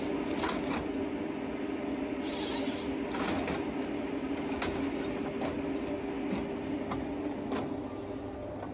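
John Deere 953MH tracked harvester's diesel engine running steadily under hydraulic load, while its Waratah 622B processing head works the logs with a series of sharp knocks and cracks. A short hiss comes about two seconds in.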